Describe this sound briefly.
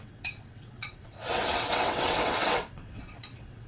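A person slurping udon noodles from a glass bowl.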